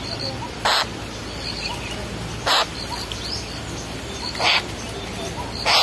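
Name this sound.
babbler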